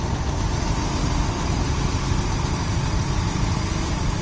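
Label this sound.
engine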